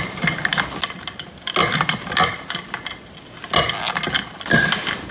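Spatula folding thick whipped cream in a glass bowl: irregular clicks and taps of the spatula against the glass with soft squishing of the cream. The sharpest tap comes about four and a half seconds in.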